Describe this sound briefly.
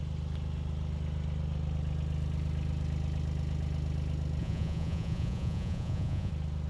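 Takeuchi TB016 mini excavator's diesel engine idling steadily.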